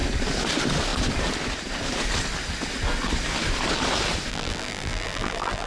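Mountain bike (YT Capra) riding fast down rough dirt singletrack: wind buffeting the microphone, tyres crunching over dirt and roots, and the bike rattling and knocking over bumps. Rhododendron leaves brush and swish against the handlebars, loudest about four seconds in.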